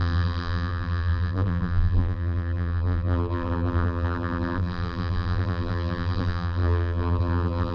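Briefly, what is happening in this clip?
Motocross dirt bike engines running loudly and continuously.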